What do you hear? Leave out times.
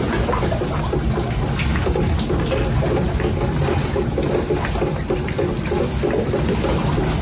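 Floodwater splashing as it is scooped up off a tiled floor with a container, with scattered knocks and clicks.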